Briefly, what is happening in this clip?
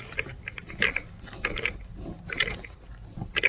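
Irregular crinkling, scraping and clicking of handling inside a car as a thick amplifier power cable is pushed and pulled through under the seats.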